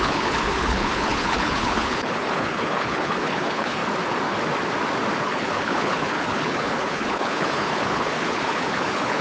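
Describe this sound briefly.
Shallow mountain river running over rocks: a steady rush of flowing water.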